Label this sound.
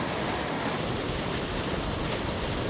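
waterfall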